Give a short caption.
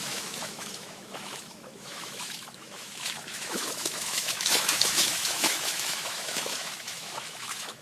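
A dog running and splashing through shallow standing water, the splashing swelling and dying away in several rushes with short lulls between.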